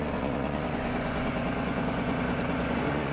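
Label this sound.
outboard motor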